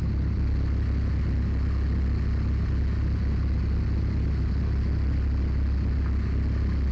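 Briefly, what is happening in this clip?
Zlin Z 42 light aircraft's inverted six-cylinder piston engine and propeller running steadily in level flight, heard loud from inside the cockpit as a steady low hum with rushing air over it.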